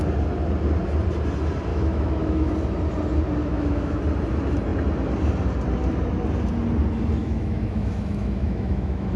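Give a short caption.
MTR M-Train electric multiple unit running through a tunnel, heard from inside the carriage: a steady low wheel-and-track rumble with a faint motor hum.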